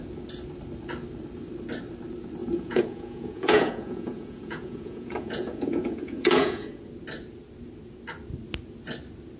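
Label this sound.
vinyl record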